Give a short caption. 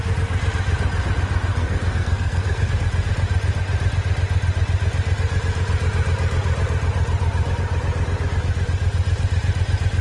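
Triumph Bonneville America 865cc air-cooled parallel-twin idling steadily.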